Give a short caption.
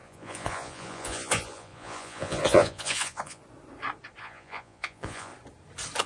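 Paper rustling and crinkling as a paper cutout is handled and glue is applied from a plastic bottle, with small clicks and scrapes.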